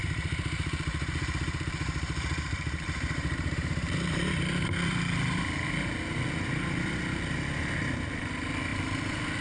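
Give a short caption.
Suzuki DR350 single-cylinder four-stroke engine running at low speed.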